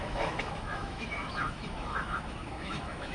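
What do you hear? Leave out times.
Egrets calling from a treetop roost: scattered short, harsh croaking squawks.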